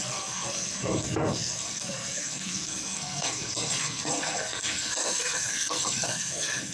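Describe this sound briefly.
Cubes of pork belly sizzling in a wok, with a metal spatula scraping and clinking against the pan as they are stirred; the pork is browning and rendering its own fat.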